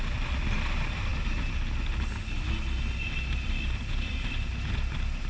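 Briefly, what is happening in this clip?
Can-Am Spyder three-wheeled motorcycle under way, its engine and road noise running steadily.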